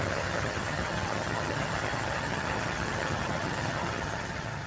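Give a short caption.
A mountain stream rushing over mossy boulders, a steady even rush of water.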